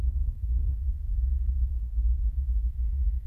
Olancha, CA, USA - Telephone Pole with Aeolian Phenomena
Metabolic Studio Sonic Division Archives:
Headphones required. Telephone pole vibrating its fundamental frequency in aeolian fashion from wind blowing across lake. Very low frequency. Recorded with contact mic attached directly to telephone pole.